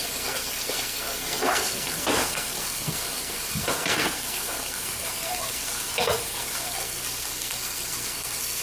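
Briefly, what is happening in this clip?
Turkey bacon sizzling in a frying pan, a steady hiss, with about five sharp clacks of a spatula and pans.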